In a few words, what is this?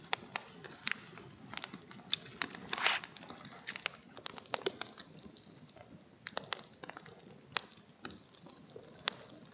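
campfire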